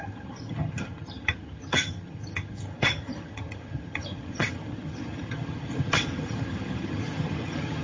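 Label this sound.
rooster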